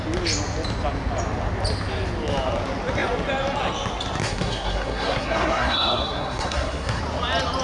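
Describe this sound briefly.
A futsal ball thudding as it is kicked and bounces on a hard outdoor court.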